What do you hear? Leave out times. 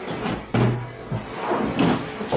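Cardboard box being handled on a wooden desk: three solid thumps and knocks as it is moved and set down, with lighter rustling in between and after.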